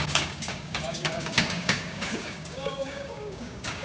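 Wheeled laundry cart rolling fast over a hard hallway floor, a steady low rumble with rattling clicks and knocks, together with running footsteps; the rumble fades in the second half as the cart rolls away.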